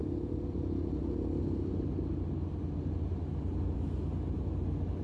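Ship's machinery running with a steady low drone, with a held, slightly pitched hum most noticeable in the first couple of seconds.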